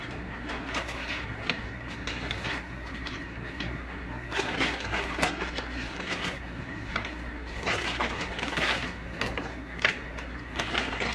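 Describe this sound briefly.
Frozen broccoli florets shaken from a crinkly plastic bag onto metal sheet pans of cubed squash and sweet potato: an irregular run of crackles from the bag and clicks of the florets landing.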